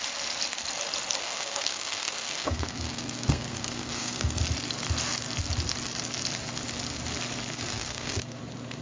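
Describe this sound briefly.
Kimchi pancakes sizzling in hot oil in a frying pan, with a spatula scraping and tapping against the pan.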